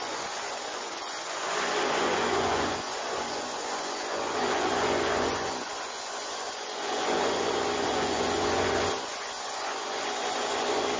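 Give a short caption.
Small two-stroke engine running with a rattling note over a steady rushing hiss.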